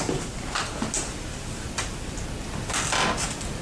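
Movement noise from people in a small room: a few scattered light knocks and clicks, with a small cluster about three seconds in.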